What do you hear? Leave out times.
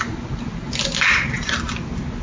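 Raw eggs being cracked by hand over a glass mixing bowl: a series of short, sharp shell cracks and crunches.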